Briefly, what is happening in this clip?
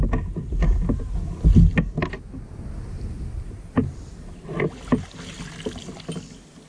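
Sounds of fighting a hooked smallmouth bass from a fishing kayak.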